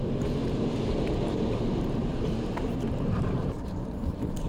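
Boat engine running steadily, a low rumble, kept on to hold the boat in place because it has no spot lock.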